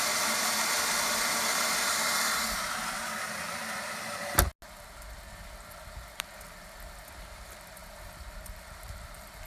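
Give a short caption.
Stainless-steel electric water pump running steadily with a constant motor hum.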